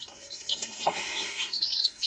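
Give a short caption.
A brood of young chicks peeping constantly in quick, high chirps. A few short, low clucks from the broody mother hen come in between.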